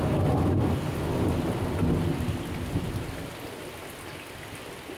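Steady rain falling, with a low rumble of thunder that starts loud and fades away over about four seconds.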